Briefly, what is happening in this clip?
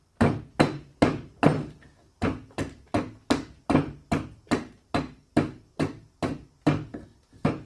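Hatchet chopping into a block of cypress wood, roughing it out.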